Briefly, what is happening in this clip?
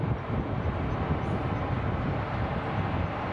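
Airbus A350-1000's Rolls-Royce Trent XWB jet engines running steadily at taxi power as the airliner taxis.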